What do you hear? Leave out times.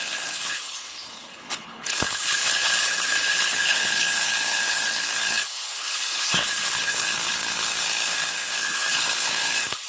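TOTAL TH115326 1500 W SDS-plus rotary hammer in chisel mode, its chisel bit hammering into a lump of stone with a rapid, steady buzz of blows. It lets off briefly several times.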